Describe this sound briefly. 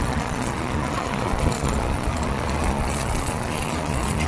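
Steady rumble of road traffic crossing the concrete road bridge, an even noise with no distinct events.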